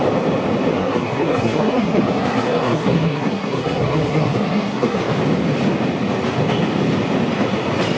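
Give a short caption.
JR Freight container train passing close by, hauled by an electric locomotive.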